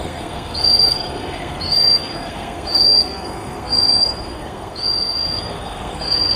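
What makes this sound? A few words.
sandpiper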